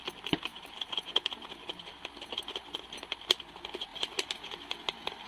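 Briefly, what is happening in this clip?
A stick ramming pounded namsing paste (fish and colocasia) down into a plastic bottle.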